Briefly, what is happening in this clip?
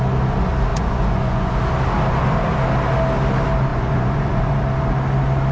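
Hummer H1 cruising at freeway speed with the top down.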